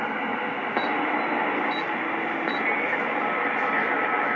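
Galaxy DX2527 radio's speaker putting out steady band static on sideband, with a faint distant station buried in the noise. Three short ticks sound about a second apart, and a steady whistle comes in over the static about three seconds in.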